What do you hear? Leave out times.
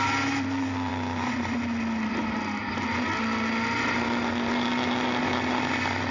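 BMW E30 M3 Group A race car's four-cylinder engine at racing speed, heard from inside the cabin. The engine note climbs through the revs and drops away at each gear change and under braking, several times over.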